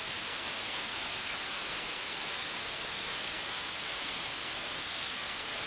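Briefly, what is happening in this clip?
Loud, steady white-noise static with no other sound in it, the hiss of a broken or empty audio track.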